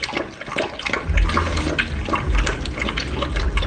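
Two French bulldogs, an adult and a puppy, eating from one food bowl: quick irregular wet smacks and clicks of chewing and licking. A low steady hum comes in about a second in.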